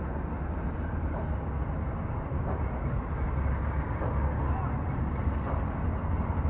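Steady low rumble of open-air background noise, growing somewhat louder toward the end.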